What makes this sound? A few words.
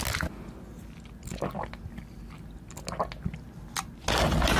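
eating sounds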